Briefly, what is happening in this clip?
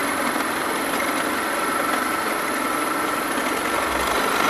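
Milling machine face-milling a metal block with a face mill.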